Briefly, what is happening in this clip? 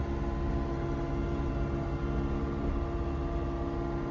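Engine of a compact front loader running at a steady speed, heard from the operator's seat as a steady pitched hum that does not rise or fall, while the machine carries a bucket load of gravel.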